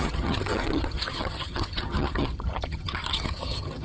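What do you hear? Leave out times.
Soft shaved ice dusted with green powder being bitten and chewed close to a clip-on microphone: a dense, irregular run of crunching, mixed with a metal spoon scooping ice out of the tub.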